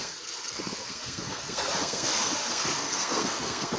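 Wind buffeting the microphone, with sea waves washing against the breakwater rocks; the wash swells about halfway through.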